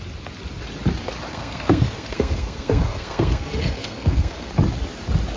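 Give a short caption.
Rain falling in a steady patter.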